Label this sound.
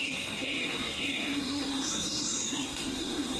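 bird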